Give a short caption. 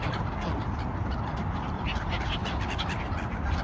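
A flock of waterfowl on a lake, with ducks quacking off and on and other short bird calls mixed in, over a steady background hiss.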